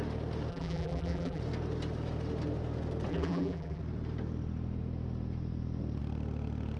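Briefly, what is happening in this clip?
Ford 3600 tractor's three-cylinder engine running steadily under load, driving a bush hog rotary cutter through tall grass and brush.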